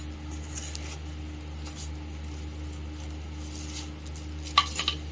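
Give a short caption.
Weight plates and a bar in plastic wrap being handled and lifted out of a cardboard carton: scattered clinks, knocks and plastic crinkling.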